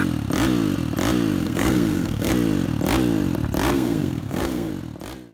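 An engine revved over and over, its pitch climbing and dropping back about three times every two seconds, fading out near the end.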